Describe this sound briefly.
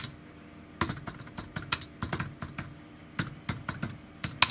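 Typing on a computer keyboard.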